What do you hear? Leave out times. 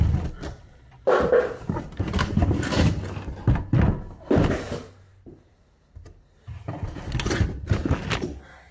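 Irregular thuds, knocks and scraping as a large electrical panel and its cardboard packing are pulled out of a box, with the recording phone being jostled as well.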